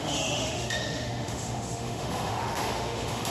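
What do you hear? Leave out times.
Badminton play on an indoor court: sharp racket strikes on the shuttlecock at irregular intervals and a few short shoe squeaks, over background chatter and a steady hum.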